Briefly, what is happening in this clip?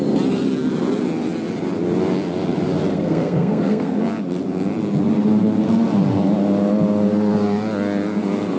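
Several underbone-class racing motorcycles on a dirt track, engines revving hard and backing off as they race, with overlapping engine notes rising and falling in pitch.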